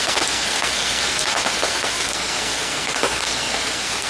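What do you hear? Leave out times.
Rain falling on a tent canopy: a steady hiss, broken by irregular sharp taps of single heavier drops striking the fabric.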